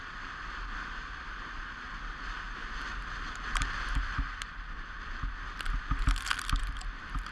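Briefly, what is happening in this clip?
A sport toboggan's runners hissing steadily over the packed snow of a sledding run, with a low rumble and frequent knocks and rattles from bumps along the way.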